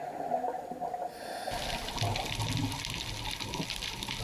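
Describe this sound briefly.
Scuba diver's regulator exhaust bubbling underwater.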